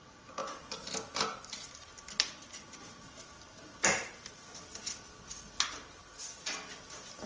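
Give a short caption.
Pliers working spring-type coolant hose clamps in an engine bay: scattered light metallic clicks and knocks.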